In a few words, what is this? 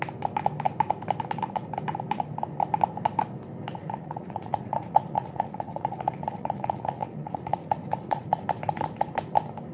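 stirring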